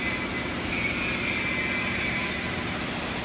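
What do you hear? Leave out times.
Packaging line running steadily: conveyor belts and a checkweigher carrying shrink-wrapped cartons, giving a continuous machine hum and hiss. A faint high whine comes and goes through the first two-thirds.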